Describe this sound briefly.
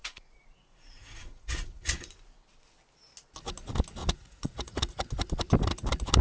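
A hand tool shaving a wooden handle blank clamped in a vise. First a few sharp clicks and knocks.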